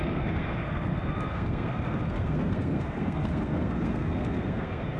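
Loud, steady jet-engine rumble from F-35A fighters, each with a single turbofan, running as they taxi past.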